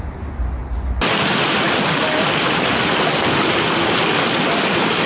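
Low wind rumble on the microphone, then about a second in a shallow stream running over a small cascade starts abruptly, a steady splashing water sound.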